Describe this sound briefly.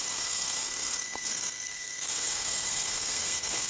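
Bandsaw running and cutting through aluminium plate: a steady high whine and hiss from the blade, with short falling squeals as the plate is fed and turned along a curve.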